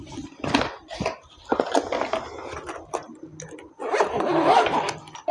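Rustling, scraping and light knocks of a boxed gimbal being unpacked, then a zip on its soft carrying case being pulled open about four seconds in.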